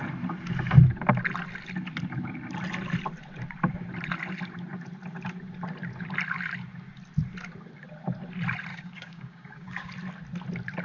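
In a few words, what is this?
kayak paddle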